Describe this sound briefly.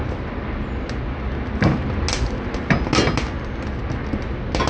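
Metal tongs clicking and ticking against gas-stove grates while charred poblano peppers are turned over the burner flames. The clicks are sharp and come at irregular times, a few loud ones standing out, over a steady low background noise.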